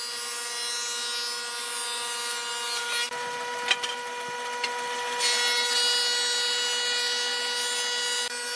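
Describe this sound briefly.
Combination jointer and thickness planer running with a steady whine, its cutterhead planing wooden boards with a hiss of cutting. The sound of the cut changes abruptly several times as different boards go through.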